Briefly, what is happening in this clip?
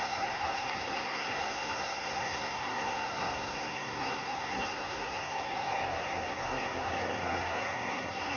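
A machine running steadily, its hum and hiss holding throughout, with the tone changing a couple of times.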